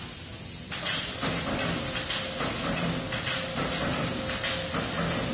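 Wire mesh spot welding machine at work: rhythmic clanking and crackling of the spot welds, about two to three strokes a second, starting about a second in, over a faint steady hum.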